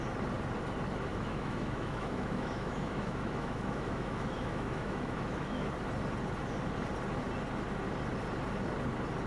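Steady engine rumble from a heavy vehicle running without change.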